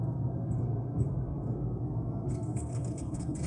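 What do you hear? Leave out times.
Steady low engine and road rumble heard inside a moving car's cabin, with scattered light clicks and rattles.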